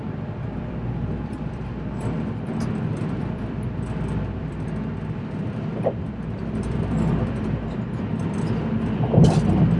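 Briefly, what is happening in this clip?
Electric train running, heard from inside the passenger car: a steady low rumble and hum with scattered clicks and knocks from the wheels on the track.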